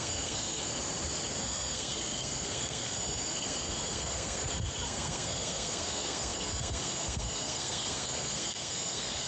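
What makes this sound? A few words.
bird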